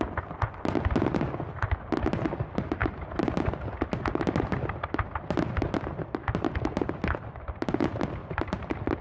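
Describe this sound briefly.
Fireworks display: a barrage of aerial shells going off in rapid succession.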